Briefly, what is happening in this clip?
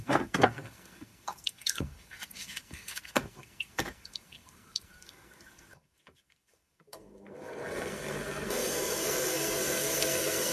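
Scattered knocks and clatter of parts being handled.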